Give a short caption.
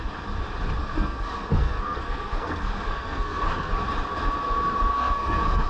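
Log flume boat floating along its water trough: steady running water and wind on the microphone.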